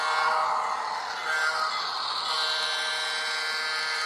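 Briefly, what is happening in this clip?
HO-scale EMD SW7 model locomotive running at half throttle with a train of freight cars.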